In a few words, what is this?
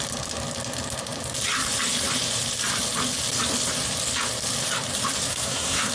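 wok stir-frying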